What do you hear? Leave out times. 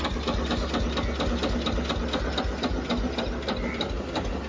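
Diesel tractor engine running steadily with a rapid, even clatter.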